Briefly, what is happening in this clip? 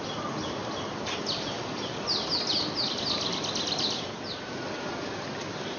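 Outdoor background with small birds chirping.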